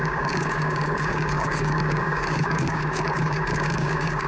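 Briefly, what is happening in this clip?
Car engine running steadily at low speed, with tyres crackling and crunching over a gravel track, heard from inside the car.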